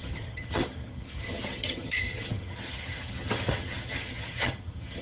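A few short, light clicks and clinks spaced about a second apart, the loudest about two seconds in.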